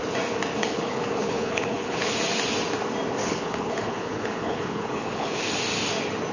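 Operating-theatre background noise: a steady hiss with a faint steady hum, and twice a brief louder rush of high-pitched hiss.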